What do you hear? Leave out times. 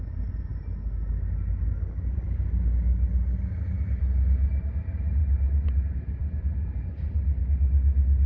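Freight train of covered hoppers and boxcars rolling along the yard tracks.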